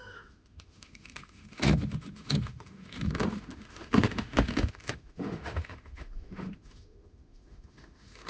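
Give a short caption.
Asphalt shingles being handled as a shingle bundle is opened: scattered scrapes, crinkles and knocks.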